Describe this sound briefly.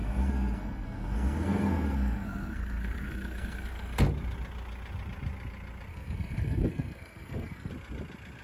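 Volkswagen T4 van engine idling steadily, a low even hum.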